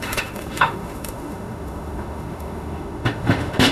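Light metal clicks as rib hooks settle on the hanging ring of a Badger Barrel drum smoker, then a few louder metal clanks near the end as the lid is set back on the barrel.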